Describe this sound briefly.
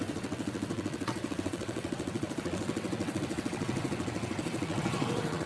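Nissan Patrol 4x4 engine running as the truck crawls through a deep mud rut, with repeated short revs rising in pitch.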